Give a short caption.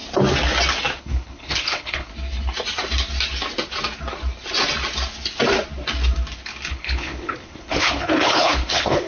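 Sheets of paper and a card rustling and crinkling as they are handled, unfolded and folded, with a few sharper knocks.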